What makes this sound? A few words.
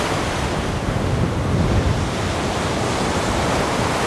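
sea waves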